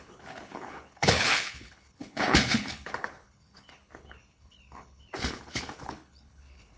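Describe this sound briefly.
Hands working scissors on rubber balloons over a plastic bowl.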